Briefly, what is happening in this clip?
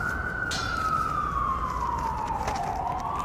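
Emergency vehicle siren in its wail pattern.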